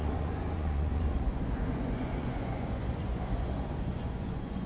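Steady low rumble of street traffic, loudest for the first second or so and then even, with faint regular ticks about once a second.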